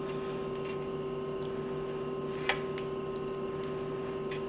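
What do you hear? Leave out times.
Silicone basting brush dabbing and spreading a thick mayonnaise-and-sour-cream sauce over cooked corn cobs.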